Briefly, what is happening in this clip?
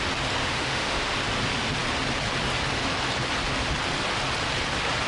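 Steady rain falling.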